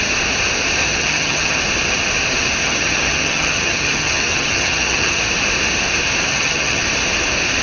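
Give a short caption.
Small waterfall cascading over boulders into a rocky pool: a steady, even rush of falling and splashing water, with a hiss-like edge.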